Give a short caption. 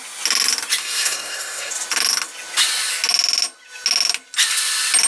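Hammer striking a small chisel against an aluminium cylinder head, chipping out cracks before TIG welding: sharp metallic taps. A steady hiss comes first.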